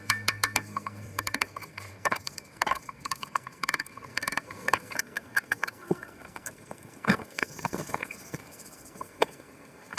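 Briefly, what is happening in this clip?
Wooden pieces of a burr-puzzle stool knocking and clattering against each other as they are slid and fitted together by hand, in a long irregular run of sharp clicks and knocks.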